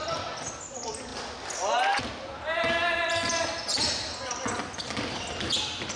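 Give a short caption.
A basketball bouncing on a sports-hall court during live play, with repeated sharp strikes, mixed with shouting voices in the large hall.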